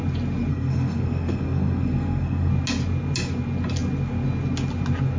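Scattered light clicks and taps of utensils against food containers as dog food is portioned out, the two sharpest about two and a half and three seconds in, over a steady low hum.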